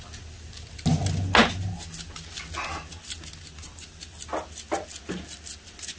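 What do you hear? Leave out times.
Hands patting and turning raw, dry-rubbed pork spare ribs on a metal sheet pan: soft scattered pats and taps.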